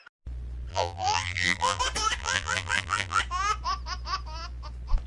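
Loud, high-pitched laughter in rapid repeated bursts, about four or five a second, starting about half a second in, over a low steady hum.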